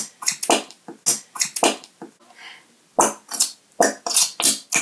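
Glitter glue squeezed out of its bottle, spluttering with weird sounds as air bubbles burst through the glue in short irregular pops. There is a brief lull about two seconds in, then a quicker run of pops.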